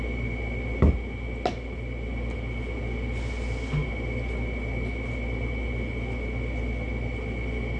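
Two sharp knocks about half a second apart, a little under a second in: things being set down or tapped on a wooden tabletop at a meal. They sound over a steady low hum with a faint high whine.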